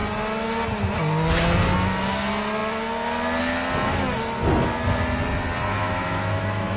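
Motorcycle engine accelerating hard, its pitch climbing steadily and dropping back twice at gear changes before rising again.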